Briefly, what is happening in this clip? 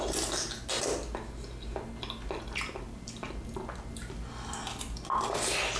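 Close-miked eating of a ripe peach: wet bites, sucking and chewing smacks, irregular and close together.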